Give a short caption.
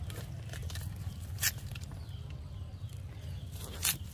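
Shredded palm-trunk fibre being torn apart and pulled by hand, crackling and rustling, with a few sharp snaps.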